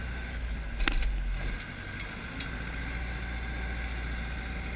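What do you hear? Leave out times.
Zetor tractor engine running steadily, heard from inside the cab.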